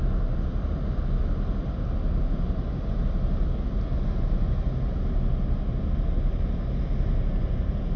Rheinufer, Köln, Deutschland - ship traffic
late summer evening at the Rhein river bank, cargo ships passing, deep drones of the engines.
(LS5, Primo EM172)
Cologne, Germany, 10 September